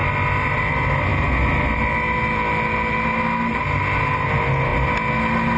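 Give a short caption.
Racing motorcycle engine heard from onboard at track speed, its revs climbing and dropping as the rider shifts gears and backs off for corners, over heavy wind rush on the microphone.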